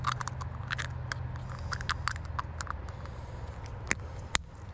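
Irregular crackling and clicking of dry leaf litter and twigs underfoot, with a sharper click about four and a half seconds in, over a steady low hum.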